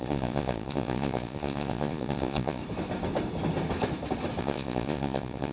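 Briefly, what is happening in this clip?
Freight train of open-top bogie wagons passing close by: a steady loud rumble of steel wheels on the rails, with a fast, continuous clatter of the wheel sets.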